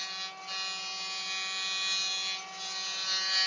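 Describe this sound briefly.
Steady whine of an electric motor running in the workshop, changing abruptly several times, with a couple of light knocks of wooden blocks being set against each other.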